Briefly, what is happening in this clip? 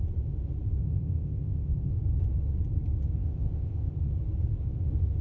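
Delivery van driving, with a steady low engine and road rumble heard from inside the cab.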